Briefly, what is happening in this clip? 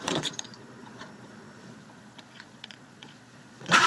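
Keys jingling and clicking in the ignition.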